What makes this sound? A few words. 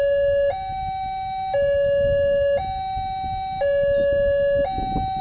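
crossing siren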